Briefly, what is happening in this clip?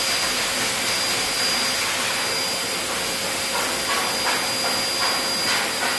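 High-velocity dog grooming dryer (force blaster) running steadily, a rush of air with a steady high whine, blowing the dead undercoat out of a dog's coat.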